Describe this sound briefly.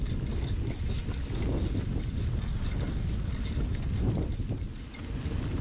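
Wind buffeting the microphone of a camera on a mountain bike riding fast downhill on a dirt road, a loud steady rush, with scattered clicks and rattles from the tyres and bike over the rough ground.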